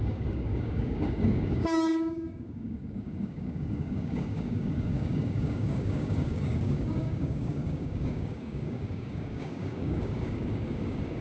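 Ex-JR 205 series electric commuter train rolling alongside the platform, with a steady rumble of wheels and running gear. A single short horn toot sounds about one and a half seconds in.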